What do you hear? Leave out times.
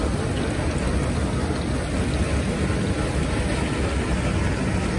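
Steady rushing of running water with a low, even rumble underneath.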